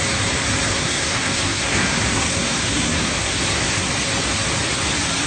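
Automatic bottle labeling machine and conveyor running: a steady, even mechanical hiss and rumble with no distinct strokes.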